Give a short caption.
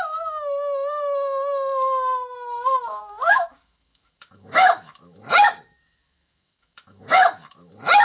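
A poodle barking and howling.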